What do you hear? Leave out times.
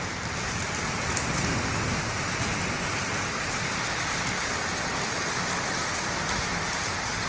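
Steady rain falling and splashing on surfaces.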